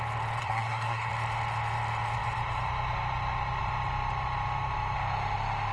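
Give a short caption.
Ducati ST4s V-twin engine running under way, with wind rushing over the low-mounted microphone.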